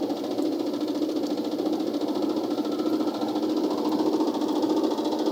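Whirlpool LSP680GR top-loading washing machine spinning: a steady motor hum with a fast, even flutter.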